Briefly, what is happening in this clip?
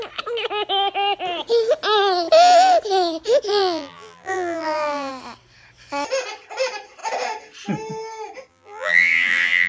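Babies laughing and squealing in short bursts.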